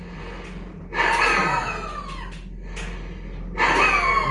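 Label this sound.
human groan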